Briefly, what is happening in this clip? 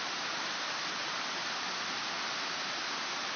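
Small woodland waterfall: water rushing and splashing steadily over stepped rock ledges into a creek.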